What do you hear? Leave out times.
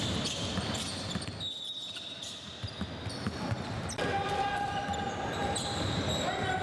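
A basketball bouncing on a gym floor during play, with shoes squeaking and players and spectators calling out.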